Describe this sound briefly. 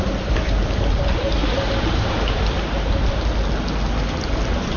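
Rain falling on a wet cobblestone street: a steady hiss with scattered drop ticks over a low rumble.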